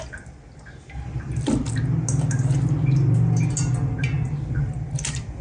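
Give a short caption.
Chopped raw chicken carcass pieces dropped by hand into a stockpot, landing as a series of wet slaps and knocks against the pot and each other.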